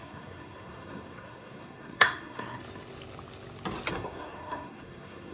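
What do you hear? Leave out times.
Hot oil sizzling steadily in a karahi as fried gram-flour vadas are lifted out with a metal skimmer ladle, which clinks against the pan a few times.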